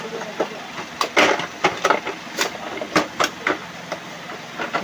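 Hard plastic parts of a child's dining chair clicking and knocking as they are handled and fitted together: a string of irregular sharp clicks, the loudest about one and a half seconds in.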